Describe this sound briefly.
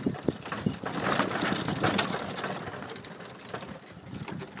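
Small open-canopied cart or utility vehicle driving over a rough dirt and grass trail.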